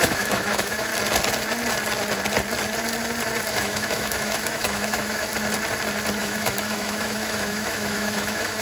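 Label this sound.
blender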